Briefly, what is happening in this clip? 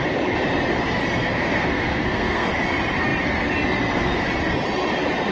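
Freight cars of a long CSX mixed freight train rolling past: a steady, loud rumble of steel wheels on the rails with a continuous clatter of wheel sets.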